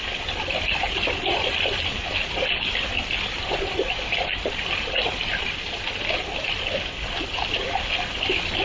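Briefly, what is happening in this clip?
Water trickling steadily into a small rock-edged pond, a faint unbroken flowing sound.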